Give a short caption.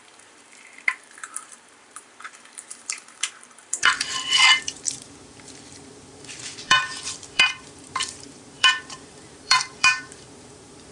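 A utensil loosening and scooping cubes of set gelatin jelly in a glass dish.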